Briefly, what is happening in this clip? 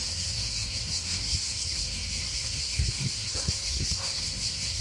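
A steady, high-pitched chorus of cicadas buzzing in the surrounding trees.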